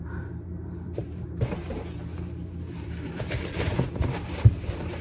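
Rustling and small knocks of packaging as items are dug out of a subscription box, starting about one and a half seconds in, over a steady low hum.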